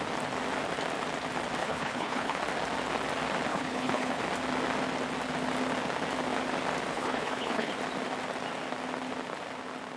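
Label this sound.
rain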